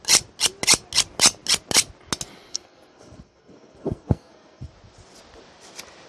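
A quick run of about seven sharp knife strikes on a hard surface, roughly four a second, then two softer knocks a couple of seconds later.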